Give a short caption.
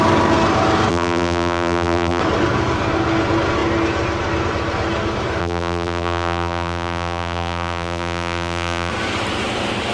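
BNSF unit freight train rolling past, its cars running on the rails with a steady rumble and several held tones. The sound gradually fades as the train moves away.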